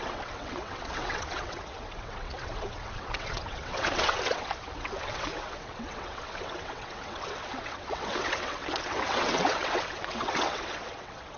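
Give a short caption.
Aquarium water trickling and gurgling faintly.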